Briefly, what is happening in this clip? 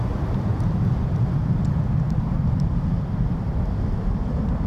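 Boeing 767-300F freighter climbing out after takeoff.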